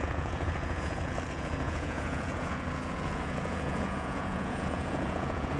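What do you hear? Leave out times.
A formation of light helicopters, Robinson R22s and R44s with a Bell 505, flying overhead. Their engines and rotors make a loud, continuous drone, and the pitch slides up and down as individual machines pass.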